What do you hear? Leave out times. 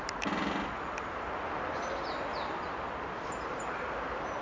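Great spotted woodpecker drumming.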